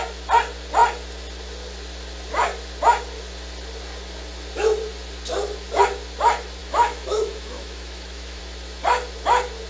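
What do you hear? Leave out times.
A dog barking: about fourteen short, sharp barks, mostly in quick pairs and runs of two or three.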